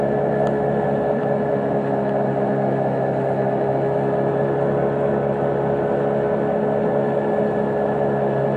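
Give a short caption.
Boat engine running steadily under way, a constant droning hum that holds the same pitch throughout.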